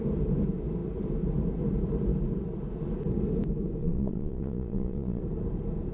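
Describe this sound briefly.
Wind buffeting the microphone of a GoPro Session mounted on a racing bicycle at speed.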